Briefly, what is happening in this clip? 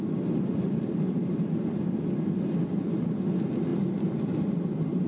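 Jet airliner heard from inside the passenger cabin while it is on the ground before its takeoff run: a steady, loud low rumble of the engines.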